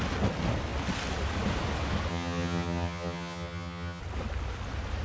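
Sea waves washing in, swelling about half a second in, over a steady rumble of wind on the microphone.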